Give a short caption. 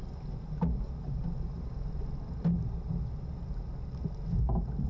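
Steady low drone of an electrofishing boat's machinery running.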